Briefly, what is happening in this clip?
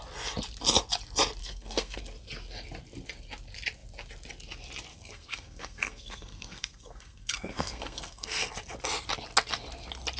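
Chewing mouthfuls of grilled mackerel and rice, with wooden chopsticks clicking now and then against the grill plate and bowl.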